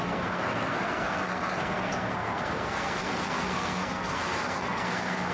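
Diesel engines of a Caterpillar wheel loader and a Caterpillar 320C tracked excavator running steadily under working load, a steady low engine drone.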